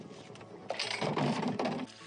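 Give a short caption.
A car hood and a kayak being handled and loaded onto a pickup truck: irregular knocks, scrapes and rattles of sheet metal and plastic.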